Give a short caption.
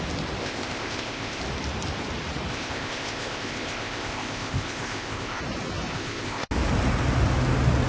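Heavy rain pouring down onto pavement and standing water, a steady hiss.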